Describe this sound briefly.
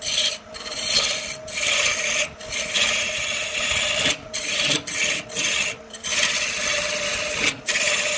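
Woodturning gouge cutting a spinning wooden cylinder on a lathe: a continuous rough scraping hiss of shavings tearing off, broken by many short pauses, over a steady hum.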